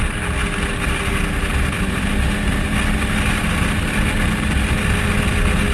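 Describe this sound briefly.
Polaris RZR side-by-side driving at highway speed: a steady engine drone mixed with wind and road rumble, its pitch drifting slightly up and down as the speed changes.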